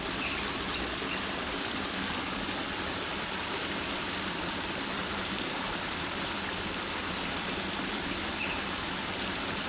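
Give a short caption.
Water pouring down a small rocky cascade into a pond, a steady splashing rush, with a few faint short chirps.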